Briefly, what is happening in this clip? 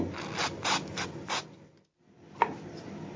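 Handling noise from a small oak-veneered wooden box and its sheet-brass cap: rubbing and scattered light clicks and knocks of wood and metal against each other and the bench, broken by a few brief silent gaps.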